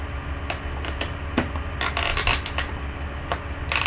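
Clear plastic blister packaging crackling and clicking in the hands in irregular bursts, busiest a little past halfway, as it is flexed and pried to free a small figure's cap stuck inside.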